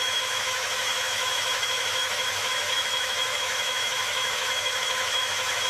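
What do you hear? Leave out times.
A few light clicks.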